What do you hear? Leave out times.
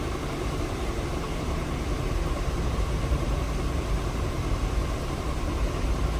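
Steady low background rumble with a faint hum.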